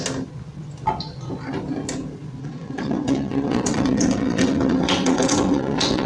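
Small wire-mesh sieve shaken and tapped over a glass bowl: a run of quick, light clicks and rattles, over a low steady hum that cuts off abruptly near the end.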